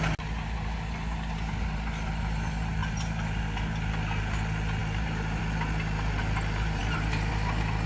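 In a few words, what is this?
bulldozer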